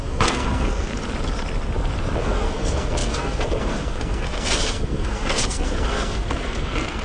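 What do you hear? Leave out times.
Wind buffeting a chest-mounted action camera's microphone as a Merida One-Sixty mountain bike runs down a rocky dirt downhill trail, with tyre noise and repeated knocks and clatters from the bike over rocks and roots.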